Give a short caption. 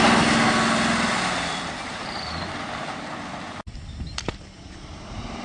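A car driving off fast on a gravel dirt road.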